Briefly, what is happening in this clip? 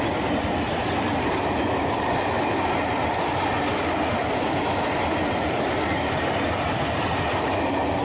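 Pullman carriages of the Belmond British Pullman rolling past close by at speed, their wheels running on the rails in a steady, loud noise.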